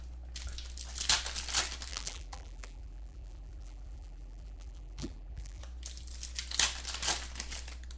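Foil wrapper of a Panini Contenders football card pack crinkling and tearing as it is ripped open and handled, in two bursts: about half a second in and again near the end.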